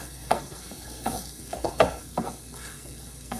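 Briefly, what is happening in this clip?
Scrambled eggs sizzling on an electric griddle while a silicone spatula scrapes, chops and taps across the hot cooking surface.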